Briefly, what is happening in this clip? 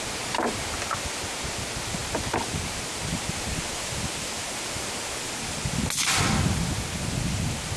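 A home-built caseless .22 rifle firing at a target.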